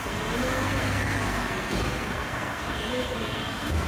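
Steady background noise with faint voices in the background, broken by two dull knocks, one about halfway through and one near the end.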